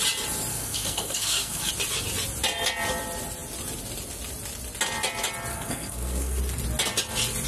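Metal spatula scraping and clanking against a large black wok as rice is stir-fried over a gas flame, with a frying sizzle underneath; the strokes ease off for a moment in the middle.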